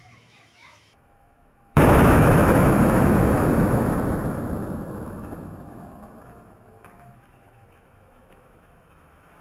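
A block of sodium metal exploding on contact with floodwater: one sudden loud blast about two seconds in, followed by a long rush of noise that fades away over about five seconds.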